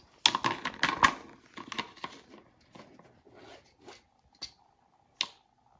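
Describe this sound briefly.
A silicone spatula pressing and scraping wet ground soybean paste through a fine metal mesh sieve, straining out the soy milk. There are wet squishing scrapes and taps against the sieve.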